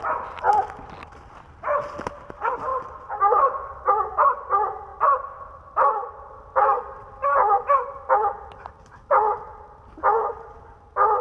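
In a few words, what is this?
dog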